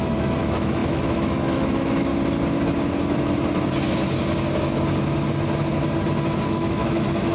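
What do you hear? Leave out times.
Wright StreetCar bus's Volvo B7LA engine running with its loud cooling fan, a hoover-like whirr, heard from inside the passenger saloon.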